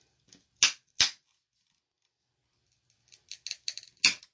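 Hard plastic Beckett grading case cracking as a flathead screwdriver pries into its edge: two sharp snaps about a second in, then a run of small crackles and one more loud snap near the end, the case splitting apart.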